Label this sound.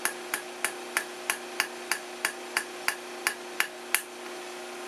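hammer on anvil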